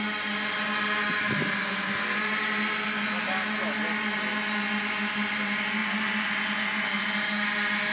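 Multirotor octocopter's eight electric motors and propellers running in flight, a steady buzz with a strong, constant low hum.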